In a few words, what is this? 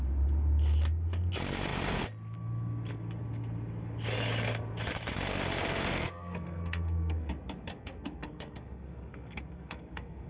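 impact wrench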